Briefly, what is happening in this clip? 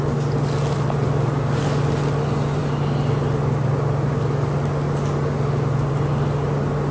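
A steady low hum that stays even throughout.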